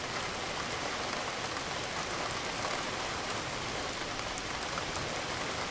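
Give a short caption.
Steady rain falling: an even hiss with scattered drops ticking.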